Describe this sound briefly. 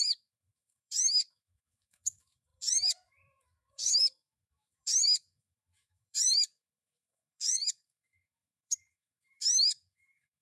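Male olive-backed sunbird calling.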